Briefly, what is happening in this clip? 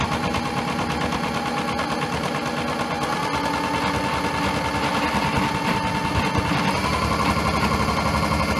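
Toy washing machine's small electric motor starts abruptly and runs with a steady whine as the drum spins a load thick with suds, a sudslock spin.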